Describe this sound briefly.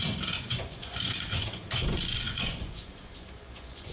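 Socket wrench ratchet clicking in several short runs as it is swung back between turns, torquing down the cylinder-head acorn nuts of an 80cc two-stroke bicycle engine.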